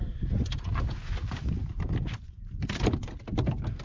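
Knocks and clattering of gear being handled aboard a small fiberglass boat, in clusters about a second in and again near three seconds in, over a low wind rumble on the microphone.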